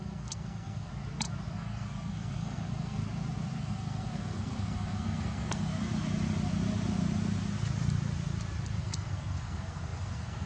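Low, steady rumble of a motor vehicle engine off in the distance, swelling in the middle and easing off again, with a few faint sharp clicks.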